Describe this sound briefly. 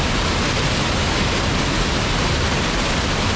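Rushing whitewater.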